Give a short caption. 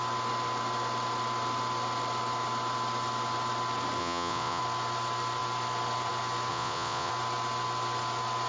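Milling machine spindle running steadily with a two-bit cutter head cutting an arc into a metal plate, a steady whine over a hiss.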